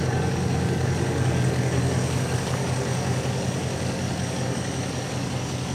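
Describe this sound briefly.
Pickup truck engine running steadily at low speed while it backs the boat trailer into the water and pulls it out again.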